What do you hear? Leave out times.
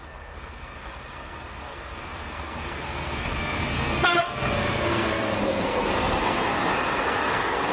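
Freight train of covered hopper wagons approaching and passing at speed.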